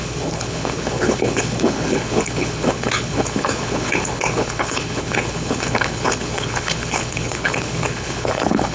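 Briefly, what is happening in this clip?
Close-miked chewing of a soft cream-topped sponge cake: moist mouth smacks and sharp clicks at irregular intervals, picked up by a clip-on microphone at the collar.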